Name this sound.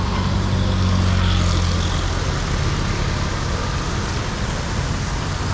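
motor vehicle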